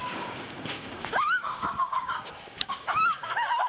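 A person going down a steep metal slide: a rushing rumble of the slide under them, then a rising cry about a second in that is held for about a second, and squealing laughter near the end.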